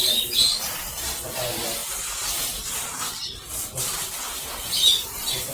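African lovebirds chirping and squawking, loudest right at the start and again about four and a half seconds in, over a steady background hiss.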